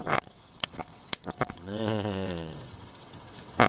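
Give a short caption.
Butter sizzling around trout fillets in foil packets on a grill over a campfire, with sharp crackling pops scattered throughout.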